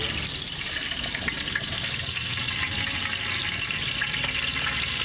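Groundnut oil poured into a hot aluminium cooking pot, sizzling steadily with a dense crackle as it hits the hot metal.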